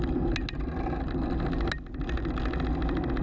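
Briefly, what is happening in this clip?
Steady riding noise of a bicycle in motion picked up by a GoPro's microphone: wind rushing and tyres on the road.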